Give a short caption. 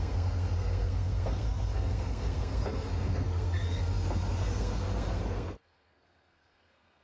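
Freight trains.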